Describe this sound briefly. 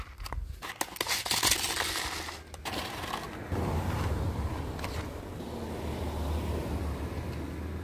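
Cat food being put out on gravel close by: dry kibble rattling and crunching as it is poured, and food bowls clattering as they are set down.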